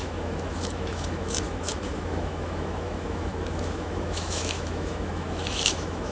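An orange being peeled by hand: short, faint crackles and snaps of peel and pith tearing away, scattered irregularly, over a steady low hum.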